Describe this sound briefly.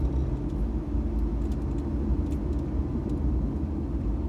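Old Mitsubishi Debonair on the move, heard on board: a steady engine and road rumble.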